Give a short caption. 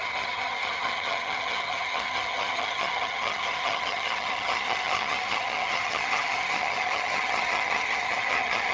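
Three-cylinder LNER A2 Pacific steam locomotive working hard with a loaded train, its exhaust beats steady and growing gradually louder as it approaches.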